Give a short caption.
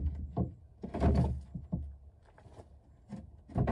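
A plywood sheathing panel being shoved and fitted against a cripple wall's wooden studs: irregular scraping and rubbing of wood on wood, broken by knocks and heavy thuds as the sheet bumps into place.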